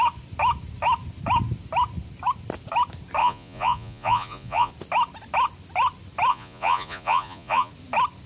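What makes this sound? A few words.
waterhen call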